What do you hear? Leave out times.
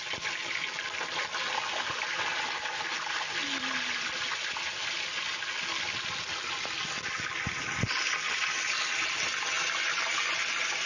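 Fish pieces deep-frying in hot oil in a karahi: a loud, steady sizzle.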